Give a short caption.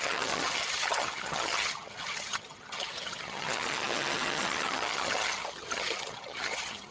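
Small Mediterranean waves breaking and washing up a sand-and-pebble shore.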